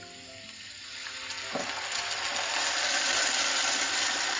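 Milk mixed with cornflour poured into a hot oiled frying pan of sautéed onions, sizzling. The sizzle starts about a second in and grows steadily louder.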